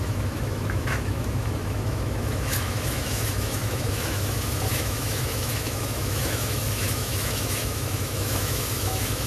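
Onions with ginger-garlic and green chilli paste frying in mustard oil in a pressure cooker: a steady sizzle, with a wooden spatula stirring through it, over a steady low hum.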